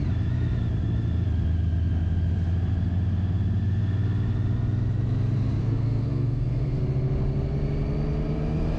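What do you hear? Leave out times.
Triumph Street Triple 675's inline-three engine running at part throttle on a ride, its note rising and falling gently with the throttle.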